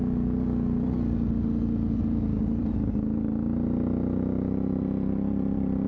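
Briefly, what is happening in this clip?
Can-Am Renegade 850 XXC ATV's V-twin engine through a Yoshimura exhaust.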